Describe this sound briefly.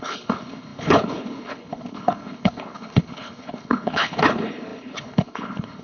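Tennis racket striking the ball on slice backhands.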